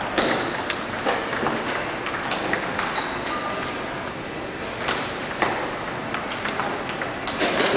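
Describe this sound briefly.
Table tennis rally: the celluloid ball clicking off the paddles and bouncing on the table, in irregular runs of quick pings, over a steady background hiss.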